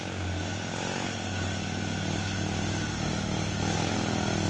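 Mitsubishi Fuso dump truck's diesel engine pulling slowly through deep mud ruts, a steady low drone that grows gradually louder as the truck comes closer.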